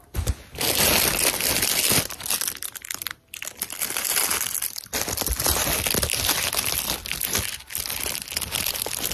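Close rustling and crinkling handling noise that comes and goes, with short pauses about three and seven and a half seconds in.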